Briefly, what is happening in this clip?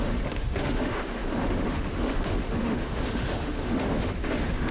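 Mountain bike descending a rocky trail: tyres rolling over loose rocks with frequent sharp knocks and rattles, over a low rumble of wind on the microphone.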